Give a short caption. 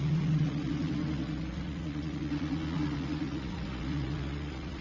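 Off-road 4x4's engine working under load, its pitch rising and falling with the throttle.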